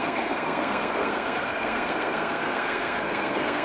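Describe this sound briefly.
An OSE 411-class ex-DB V200.1 diesel-hydraulic locomotive running, first moving away and growing fainter.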